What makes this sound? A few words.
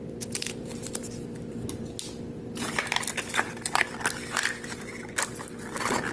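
plastic wrapper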